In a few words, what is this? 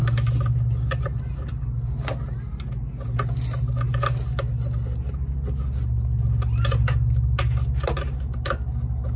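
ratchet wrench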